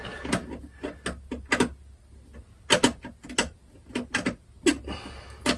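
Small, irregular clicks and taps of a screwdriver working the cable terminal screws of a Victron SmartSolar MPPT solar charge controller by feel, some coming in quick clusters.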